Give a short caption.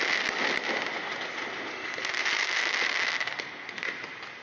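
Aerial firework shells bursting overhead in quick succession: many sharp bangs.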